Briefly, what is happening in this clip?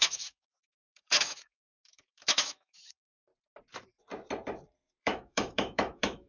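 A mallet knocking on a small engine's valve cover to free it.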